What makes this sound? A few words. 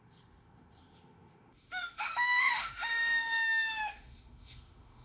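rooster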